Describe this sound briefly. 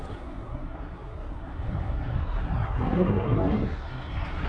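Wind rumbling on a GoPro microphone while riding a bicycle.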